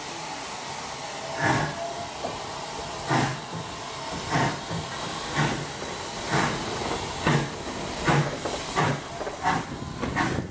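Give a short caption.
Steam locomotive pulling away with its train: a steady hiss of steam.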